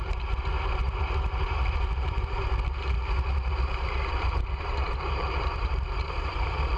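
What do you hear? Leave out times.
Steady, loud wind rush buffeting a GoPro's microphone on a fast downhill bicycle descent, a deep rumble with hiss above it.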